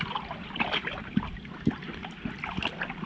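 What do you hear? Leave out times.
Irregular water splashing as a hooked carp is played in the river near the bank.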